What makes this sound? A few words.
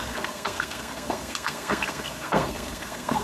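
duck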